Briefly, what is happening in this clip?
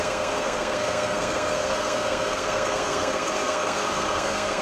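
Case 885XL tractor's four-cylinder diesel engine running at a steady speed as the tractor drives along a road.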